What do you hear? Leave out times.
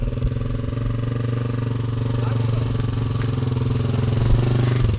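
A motor vehicle's engine running steadily and growing louder as it draws near.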